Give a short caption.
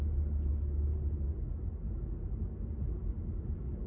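Car cabin noise while driving.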